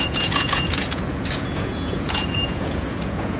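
Camera shutters clicking several times in quick succession, mixed with a few short high beeps, faint against the hall's background noise.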